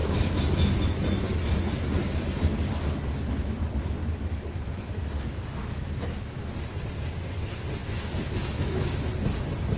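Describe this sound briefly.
Freight train cars rolling past at close range: a steady rumble of steel wheels on rail with rapid clacking over the rail joints.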